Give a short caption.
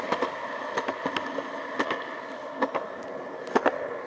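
Skateboard wheels rolling along a concrete sidewalk: a steady rolling rumble broken by frequent irregular sharp clicks.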